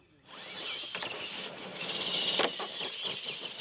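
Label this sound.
RC monster truck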